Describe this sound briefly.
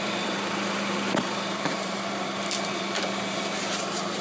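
Desktop PC running with its Cooler Master Hyper 212 Evo CPU cooler fitted: a steady low hum of its fans, picked up by a phone's microphone.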